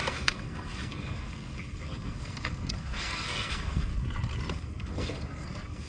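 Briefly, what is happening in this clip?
Conventional fishing reel being cranked in short bursts against a hooked fish, with ticks and grinding from the reel over a steady low rumble.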